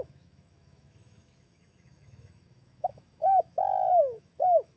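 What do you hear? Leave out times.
Spotted dove cooing.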